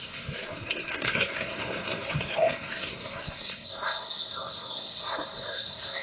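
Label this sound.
insect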